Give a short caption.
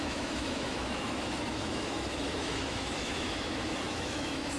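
Intermodal freight cars carrying highway trailers and double-stacked containers rolling past: a steady rumble of steel wheels on rail, with a faint high-pitched wheel squeal over it.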